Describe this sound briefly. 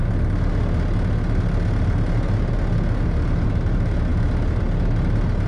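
Class 33 diesel locomotive's Sulzer eight-cylinder engine running steadily, heard from inside the driving cab.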